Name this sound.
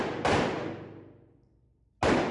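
handgun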